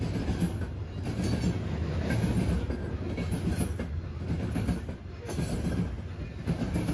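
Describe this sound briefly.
Freight train cars rolling past, their wheels clacking over rail joints in a steady, repeating rhythm over a continuous rolling rumble.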